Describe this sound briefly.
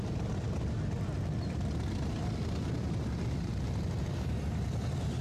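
Cruiser motorcycle engines rumbling steadily as the bikes ride slowly past at low speed.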